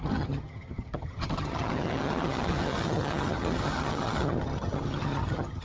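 An X-99 racing sailboat tacking: its sails flogging and the sheets running as the bow swings through the wind. The rattling rush gets loud about two seconds in and lasts about three seconds, then eases.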